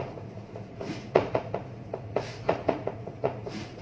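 Fingers patting a ball of bajra (pearl millet) dough flat on a flour-dusted stainless steel plate to shape a bhakri: about ten short, uneven pats.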